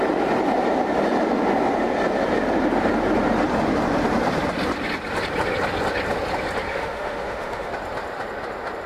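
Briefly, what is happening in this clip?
Steam-hauled passenger train passing close by at speed, its coaches clattering over the rail joints.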